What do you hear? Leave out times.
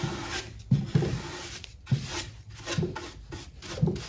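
Dry paintbrush bristles swept over a wooden end table in many quick, uneven strokes, rubbing the wood to dust it off before washing.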